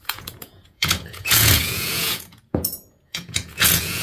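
Metal tools and turbocharger parts being handled on a steel workbench: scattered metallic clicks and clatter, with a louder scraping rustle about one and a half seconds in.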